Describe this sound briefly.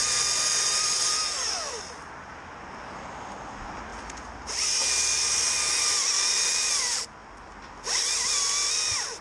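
Chainsaw run at full throttle in about six long bursts, its pitch wavering under the load of cutting, dropping back to a lower, quieter running in short gaps between cuts.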